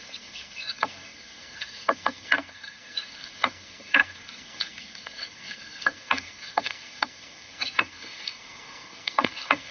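Sharp, irregular clicks and taps, some in quick pairs, as a cord is worked and pulled tight around a small wooden toggle stick lashed to a stick-and-log sled.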